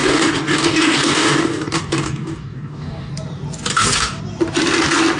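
Dry mixed pasta poured by hand into the stainless-steel bowl of a kitchen robot, a dense rattle of hard pieces hitting metal. It comes in two spells, with a short pause in the middle.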